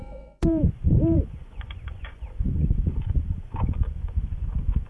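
Two short owl calls from great horned owls, each rising and then falling in pitch, about half a second in. After them come low rumbling noise and faint clicks on the trail camera's microphone.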